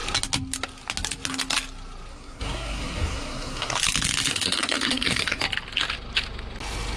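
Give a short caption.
A car's tyres rolling slowly over plastic objects on asphalt, crushing them in clusters of sharp cracks and crunches over a steady low engine hum. The things crushed include a boxed calculator, disposable plastic razors and small plastic toy animals.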